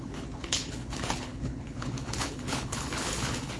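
Crinkling and rustling of a plastic bag as small items are handled and packed into it, with irregular light clicks and taps and one sharper click about half a second in.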